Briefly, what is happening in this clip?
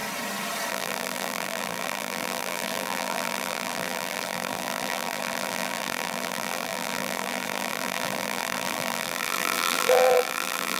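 Steam locomotive, the Peppercorn A1 Pacific 60163 Tornado, standing in steam with a steady hiss of escaping steam.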